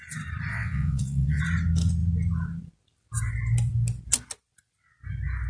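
Light metallic clicks of a piston ring being pressed into its groove on a diesel-engine piston by hand, over a low steady hum that cuts out twice, briefly.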